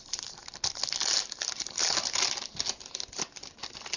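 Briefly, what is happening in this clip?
Foil wrapper of a trading-card pack being torn open and crinkled by hand.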